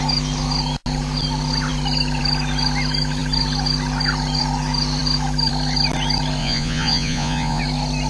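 Bush ambience: an insect chirping high and steadily about twice a second, over a frog chorus and scattered bird chirps, with a steady low electrical hum beneath. The sound drops out for an instant about half a second in.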